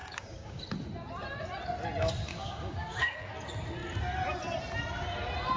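Basketball dribbled on a hardwood gym floor as players run the court, under the chatter and calls of spectators and players.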